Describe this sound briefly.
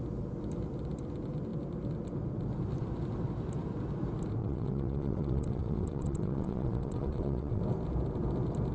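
Steady engine and tyre road noise inside a moving car's cabin: a low rumble with a faint steady hum.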